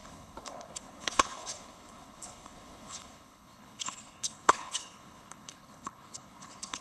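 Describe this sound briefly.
Tennis racket striking the ball in a groundstroke rally.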